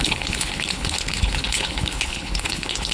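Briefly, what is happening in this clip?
Egg-white batter balls sizzling and crackling in hot oil in a cast-iron frying pan, the frying growing busier and a little louder as more balls are dropped in.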